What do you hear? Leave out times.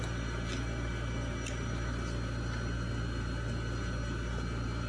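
A steady low hum fills the room, with a few faint soft clicks here and there from eating by hand.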